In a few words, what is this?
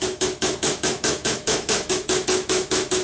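hammer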